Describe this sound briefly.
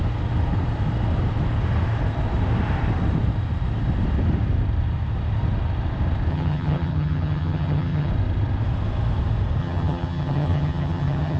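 Honda 400X parallel-twin engine running steadily under way, with a low rumble under steady wind and road noise.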